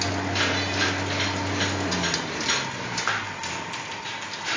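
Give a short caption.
A small single-shaft waste shredder's motor running with a steady hum.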